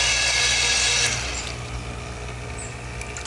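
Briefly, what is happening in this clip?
Small electric motor of a toy amphibious remote-control truck whining as it drives through pool water, in three spurts with short pauses.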